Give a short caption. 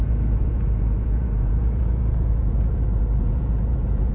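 Road noise inside a car being driven.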